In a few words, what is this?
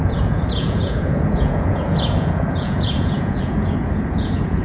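bird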